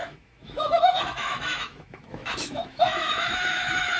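Pennywise Window Wiggler toy's voice box playing a recorded clown-voice phrase through its small speaker, in two bursts, about a second in and again near the end. The voice is a sound-alike, nothing like the film actor Bill Skarsgård.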